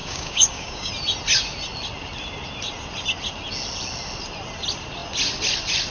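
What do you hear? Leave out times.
Small songbirds, the sparrows of a mixed feeding flock, giving scattered short chip calls and chirps.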